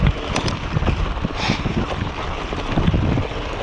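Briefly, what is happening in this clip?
Mountain bike rolling over a rough dirt road strewn with stones: tyres crunching, with irregular knocks and rattles from the bike and wind on the microphone.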